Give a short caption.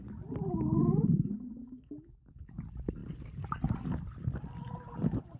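Muffled sound of a swimming pool heard through a submerged camera: water moving and thudding.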